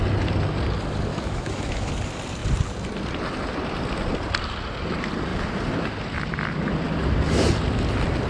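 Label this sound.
fishing magnet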